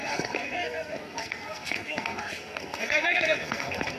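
Men's voices calling out on an open cricket ground, with several sharp knocks and the sound of players running near the end.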